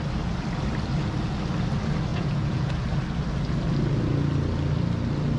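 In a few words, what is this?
frying oil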